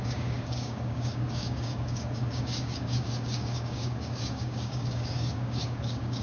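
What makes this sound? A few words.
brush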